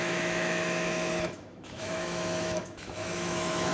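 Prototype QUIVR electric pressure washer running with its gun spraying: a steady motor-and-pump hum under the hiss of the high-pressure water jet. The spray and hum stop briefly twice, about one and a half seconds in and again about three seconds in, then start again.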